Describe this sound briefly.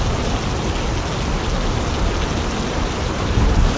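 Steady rain falling on a wet street.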